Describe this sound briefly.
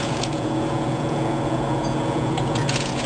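Small metal nuts and bolts clicking and a plastic parts bag rustling as they are picked out by hand: scattered light clicks.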